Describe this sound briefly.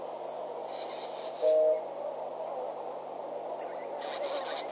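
Bush ambience from a wildlife camera microphone.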